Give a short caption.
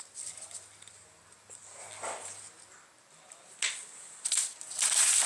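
Paper rustling and handling noise as a sheet of lined notebook paper is picked up and handled close to the microphone.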